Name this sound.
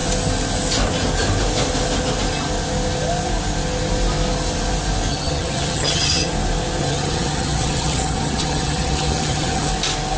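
pipe cutter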